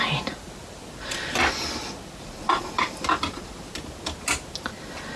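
A few soft, separate clicks and taps as thin metal cutting dies and a clear acrylic cutting plate are handled and pushed into the entrance of a manual die-cutting machine.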